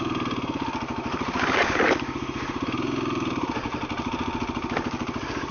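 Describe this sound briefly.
A person breathing hard in short, uneven bursts.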